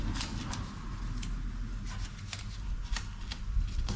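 Masking tape being pressed and smoothed by hand onto a rusty sheet-metal firewall: scattered light crackles and taps, over a low steady hum.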